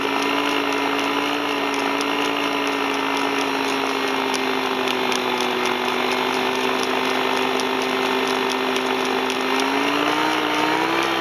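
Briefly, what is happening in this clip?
Tandem paramotor's engine and propeller running steadily in flight. The engine's pitch wavers slightly.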